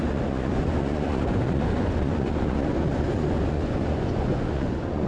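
Wind noise on the microphone over the steady wash of the sea, an even rushing without any distinct events.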